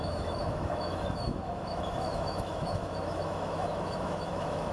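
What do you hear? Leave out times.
Komatsu D65P crawler bulldozer's diesel engine running steadily under load, with the clatter and squeal of steel tracks and scraping rock as the blade pushes.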